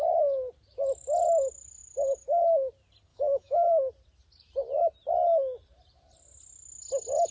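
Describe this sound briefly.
Spotted dove cooing over and over in short phrases of two to four low coos with brief pauses between: a decoy dove calling to lure wild doves down to a trap. Faint small-bird chirps sound higher up.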